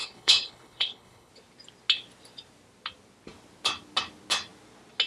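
Light hammer taps on a Vespa PX piston's gudgeon pin, trying to drive it through the connecting rod's small end: about nine short, sharp, unevenly spaced taps. The pin is too tight to push through.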